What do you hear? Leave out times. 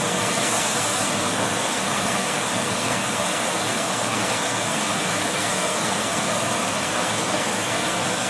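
Steady, even hiss of background noise, with no distinct sounds standing out.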